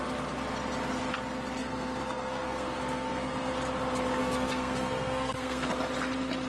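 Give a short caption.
Diesel engine of a John Deere tractor running at a steady speed under load while it pulls a moldboard plow through sod. Short cracks and clatter of clods breaking off the plow come through in the later part.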